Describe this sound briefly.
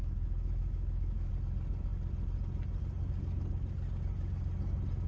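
Light single-engine plane's piston engine running at low power while taxiing, a steady deep rumble.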